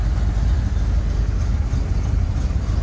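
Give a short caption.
1970 Plymouth Barracuda's 440 Six-Barrel V8, with triple two-barrel carburettors, running as a deep steady rumble.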